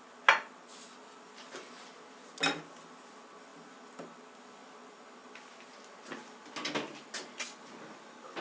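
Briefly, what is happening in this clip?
Sharp metal knocks and taps on a milling-machine vise and metal workpiece as the stock is set against the stop block and clamped.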